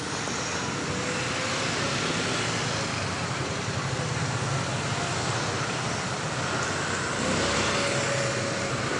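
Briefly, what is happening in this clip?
Road traffic passing close by.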